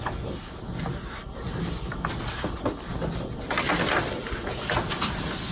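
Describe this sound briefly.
Paper cover sheet of a diamond painting canvas rustling as it is handled, lifted and folded back by hand, in a series of short, scattered rustles.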